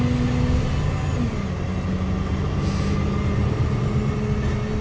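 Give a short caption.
Alexander Dennis Enviro200 MMC single-deck bus heard from inside the passenger saloon, its diesel engine running as the bus drives along.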